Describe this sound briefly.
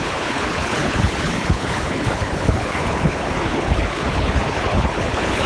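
Ocean surf breaking and washing up the beach in a steady hiss, with gusts of wind buffeting the microphone in low rumbles.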